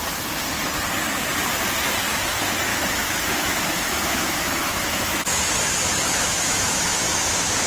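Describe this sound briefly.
Carter Falls, a forest waterfall, rushing steadily: an even, unbroken noise of falling water.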